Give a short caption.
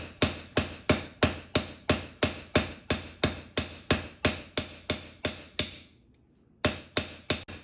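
Ball peen hammer peening over a 1/4-inch rivet joining the halves of a pair of tongs on the anvil, mushrooming its head.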